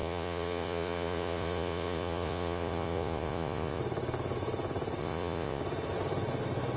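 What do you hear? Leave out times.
Helicopter engine and rotor running steadily in flight, heard from inside the cabin as a continuous drone.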